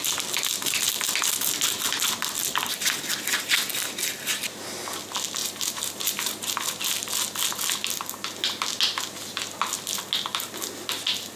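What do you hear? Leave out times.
Small paint roller working wet red paint onto a steel pipe vise frame.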